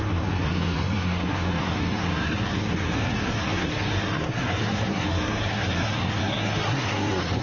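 Steady engine rumble and road noise inside a moving bus.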